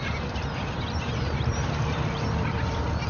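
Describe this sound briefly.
Black skimmer colony calling: many short, overlapping calls throughout, over a steady low rumble.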